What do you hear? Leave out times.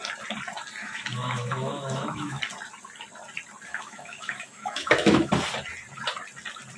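Pot of chicken curry boiling, a steady bubbling and crackling.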